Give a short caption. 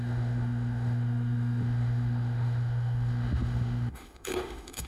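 A loud steady electrical hum.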